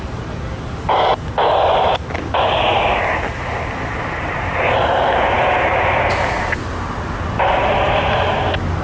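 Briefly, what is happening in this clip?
Railroad radio scanner.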